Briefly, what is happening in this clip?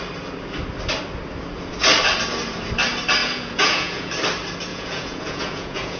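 Steel plates and utensils clattering and knocking irregularly as someone rummages through a lower kitchen cabinet for a plate.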